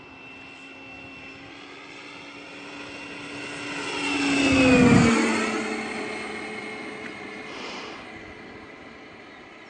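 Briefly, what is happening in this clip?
Electric ducted-fan whine of a HET L39 RC jet (HET 9305 fan unit, Typhoon motor) as it makes a low pass.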